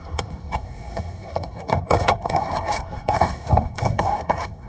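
Plastic door-trim cover on a Fiat 500 door panel being pressed and snapped into its clips: a run of clicks and taps with plastic rubbing between them, the two loudest snaps a little over two seconds in.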